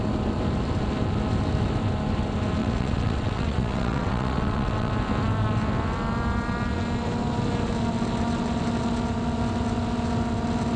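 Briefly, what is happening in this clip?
Hubsan X4 Pro H109s quadcopter's motors and propellers whining steadily in flight, heard from on board over a low rumble.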